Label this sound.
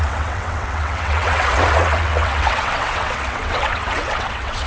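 waves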